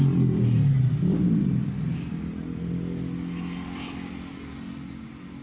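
Small motorcycle engines passing close by: the loudest one's pitch drops as it goes past about a second or two in, another sweeps up just after, and the engine sound then fades away.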